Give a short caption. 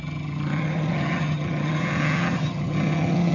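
2007 Suzuki DR-Z 400S single-cylinder four-stroke engine through a straight-pipe exhaust, revving hard as the dirt bike rides away.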